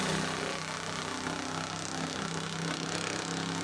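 A restored wooden mahogany speedboat's engine running at speed, a steady drone with slight shifts in pitch, over the hiss of water and spray from the hull.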